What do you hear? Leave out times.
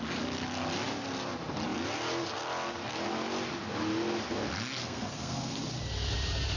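Rock bouncer buggy engine revving hard in repeated rising and falling bursts as the buggy climbs a rocky hill, with voices of spectators.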